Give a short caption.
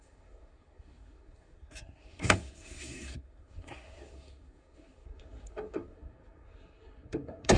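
Rustling and knocking as the trunk's carpet lining and trim panels are pulled and handled, with scattered sharp knocks.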